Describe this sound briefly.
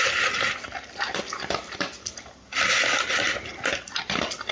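A chocolate Labrador retriever eating dry kibble from a plastic slow-feeder bowl: bouts of crunching and many sharp clicks as it picks the pieces out, broken by a few short pauses.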